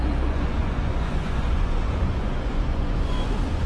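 Steady low rumble of idling semi trucks in a truck stop lot, with wind blowing across the microphone.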